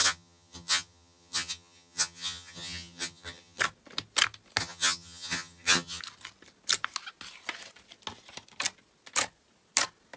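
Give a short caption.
Hands pressing, poking and stretching glossy slime.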